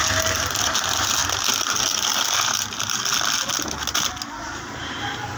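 Plastic instant-noodle packets crinkling and rustling as they are handled and stacked on a shelf, a dense run of crackles and small clicks that dies down about two-thirds of the way through.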